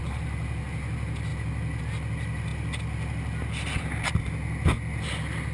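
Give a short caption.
Motor boat's engine running steadily under way, a low drone under rushing water and wind.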